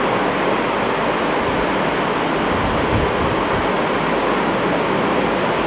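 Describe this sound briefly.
Steady, loud rushing background noise with no speech.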